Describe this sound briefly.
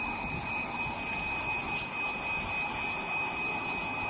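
An automatic nursery seeding machine running: a steady mechanical noise with a thin, high, constant whine, plus a couple of faint clicks.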